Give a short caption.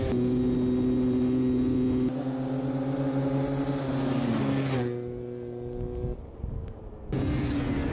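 Two-stroke single-cylinder ATV engines running hard at high revs in a drag race.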